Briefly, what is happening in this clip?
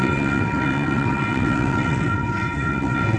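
Double-stack container train's well cars rolling past close by: a steady rumble of steel wheels on the rails, with a steady high whine of several tones over it.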